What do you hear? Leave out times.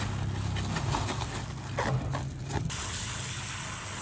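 Wet clicks and knocks as a large conch shell is handled and rinsed.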